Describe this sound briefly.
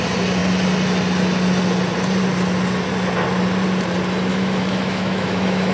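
Steady drone of distant heavy diesel mining machinery working in the pit: a constant low hum over a rushing background noise.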